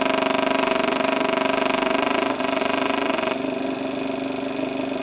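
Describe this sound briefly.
Steady mechanical motor hum with several steady tones, like an 8mm film projector running.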